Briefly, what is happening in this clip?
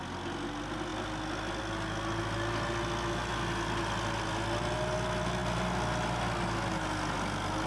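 Kubota M6040SU tractor's diesel engine working under load, pulling a plough. Its pitch wavers as the load changes.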